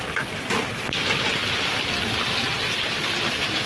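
A few light clicks and taps in the first second or so, from a spoon and spice containers against a steel mixing bowl, over a steady, even, rain-like hiss.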